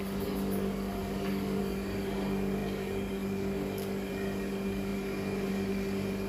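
Steady low electrical hum with a few faint, scattered clicks; no pestle strokes on the stone mortar stand out.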